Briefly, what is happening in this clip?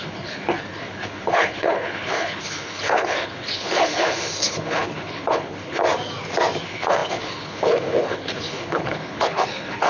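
Large kitchen knife chopping pineapple, and later tomato, on a wooden cutting board.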